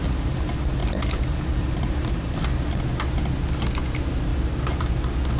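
Irregular clicks of a computer keyboard and mouse, a few per second, over a faint steady low hum.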